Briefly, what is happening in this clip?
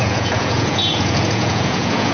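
Street traffic: a vehicle engine running close by.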